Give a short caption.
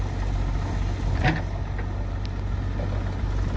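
Old JCB 3DX backhoe loader's diesel engine running steadily as the backhoe digs soil, with a few sharp knocks from the working bucket and arm.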